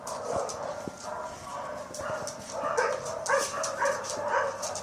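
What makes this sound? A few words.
dog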